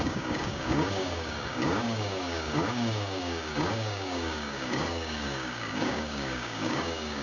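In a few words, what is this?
kart engine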